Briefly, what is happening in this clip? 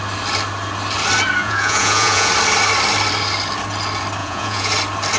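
Wood lathe running with a steady low hum while a hand-held turning chisel cuts the spinning wooden spindle, a scraping hiss that breaks off briefly several times between cutting passes.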